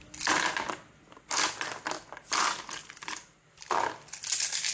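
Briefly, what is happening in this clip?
Plastic sketch pens being set down and pushed around on a paper sheet, clicking against each other and rustling the paper.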